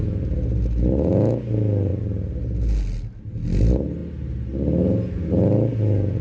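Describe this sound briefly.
Honda Civic inline-four fitted with an unequal-length header, revved from idle about a dozen times through its exhaust.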